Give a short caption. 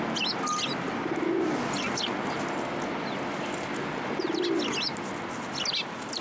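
Eurasian tree sparrows chirping in short scattered bursts, with three low coos from feral pigeons.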